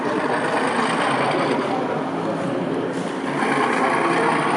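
HO-scale model diesel locomotives running on the layout: a steady small-mechanism whir and rattle over the murmur of a busy hall. It grows louder a little past halfway.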